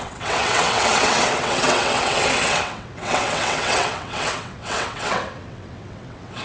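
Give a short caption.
Small hobby robot's electric drive motors running in stop-start bursts of varying length and strength as it drives across a hardwood floor, its speed set by PWM from a game controller's joysticks.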